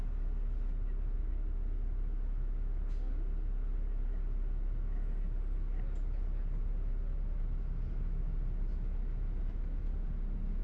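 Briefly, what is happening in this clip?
Double-decker bus interior while moving: a steady low engine and road rumble, with a few faint knocks and rattles.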